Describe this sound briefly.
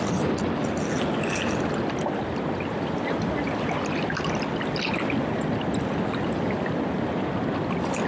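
Small waves lapping and splashing against rock jetty boulders.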